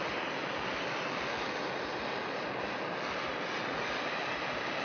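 Propane torch flame burning with a steady, loud rush while it heats a brass tube and square steel bar joint for silver brazing.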